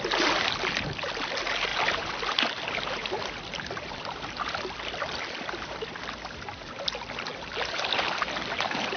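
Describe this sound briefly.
Small waves lapping and splashing against a rocky shoreline, a steady wash broken by irregular small splashes that swell a little now and then.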